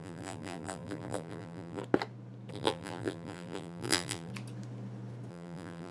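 Scissors snipping at the card-and-plastic blister pack of an SD memory card: a run of sharp clicks and snips, loudest about two and four seconds in.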